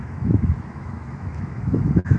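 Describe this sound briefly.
Wind buffeting a phone's microphone in uneven gusts as it is carried along on foot, with handling noise.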